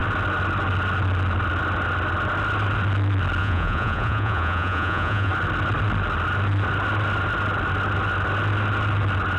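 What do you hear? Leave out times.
Land Rover engine running steadily, loud and close to the microphone, with an even drone that barely changes throughout.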